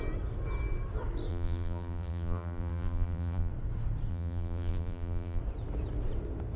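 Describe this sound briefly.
Outdoor park ambience.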